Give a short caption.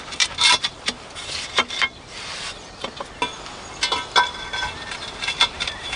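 Irregular clinks and knocks of flat steel bars being set down onto concrete blocks and bricks, some with a short metallic ring.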